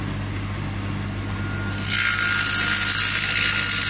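Table saw running with its dado cutter buried in a wooden sacrificial fence, giving a steady motor hum. About two seconds in, the cutter starts cutting into the edge of an ash board, adding a loud hiss over the hum.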